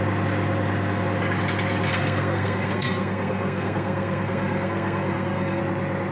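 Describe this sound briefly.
Microwave oven running with a steady hum while an egg fries in oil on a plate inside, with a handful of sharp pops from the egg and oil spread through it.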